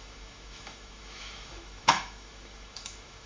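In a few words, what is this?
computer mouse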